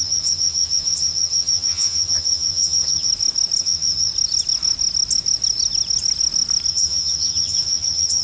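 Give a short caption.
Insects trilling in a steady, fast-pulsing high-pitched buzz.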